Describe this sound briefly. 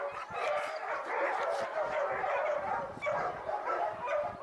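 Dogs barking and yipping without a break, many short barks overlapping one another.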